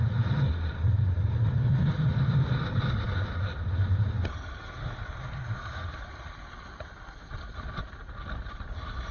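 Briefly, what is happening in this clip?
Wind rumbling on the action camera's microphone and a snowboard running over snow while riding downhill.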